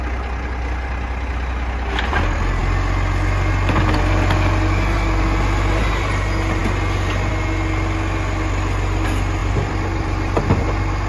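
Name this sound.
garbage truck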